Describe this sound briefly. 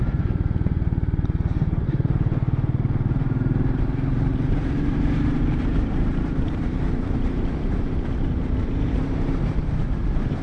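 Royal Enfield Meteor 350's single-cylinder engine running on the move.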